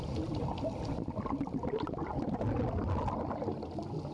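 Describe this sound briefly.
Muffled underwater sound heard through a camera housing: the rumbling and bubbling of a scuba diver's regulator exhalations, with a fainter hiss coming and going.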